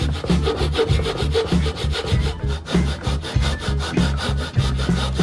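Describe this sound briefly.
Hand saw cutting lengthwise along a wooden dowel clamped in a steel vise, in quick, steady back-and-forth strokes.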